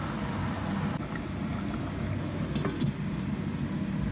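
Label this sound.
cooking pot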